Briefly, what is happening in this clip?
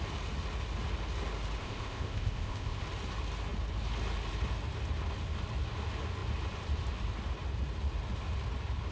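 Heavy rain pelting the roof and glass of a car, heard from inside the cabin: a steady, loud hiss over a deep rumble.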